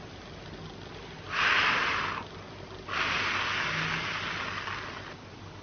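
Two puffs of breath blown out close to the microphone, a short one and then a longer, fading one, as when blowing on wet nail polish.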